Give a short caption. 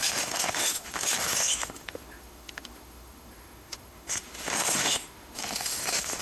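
New steel exhaust support brackets in plastic bags being handled: the packaging crinkles in irregular bursts and the metal parts clink against each other.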